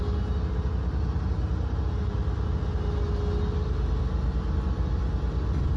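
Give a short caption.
Hydraulic excavator's diesel engine running steadily, heard from inside the cab, with a steady hydraulic whine as the boom and arm are worked.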